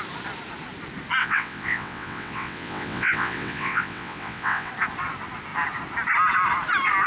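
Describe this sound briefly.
A flock of barnacle geese calling: many short, high calls overlapping.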